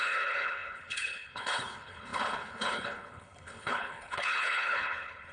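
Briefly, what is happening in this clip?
A plate knocking and clattering on a tiled floor several times as a monkey tips it up and sets it down, each knock ringing briefly.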